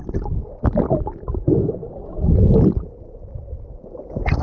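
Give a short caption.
Sea water sloshing and surging over a half-submerged action camera.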